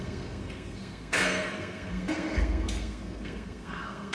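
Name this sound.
crutches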